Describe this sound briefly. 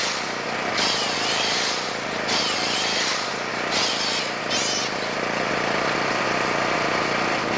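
Corded DeWalt electric drill boring a long bit down into a wooden railroad tie, its motor running under load as the bit chews through the wood.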